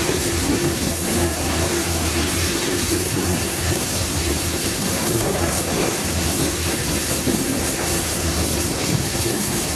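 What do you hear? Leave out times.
Coal hopper cars of a CSX unit coal train rolling past through a curve: the steady, unbroken noise of steel wheels on the rails, with no locomotive engine in it.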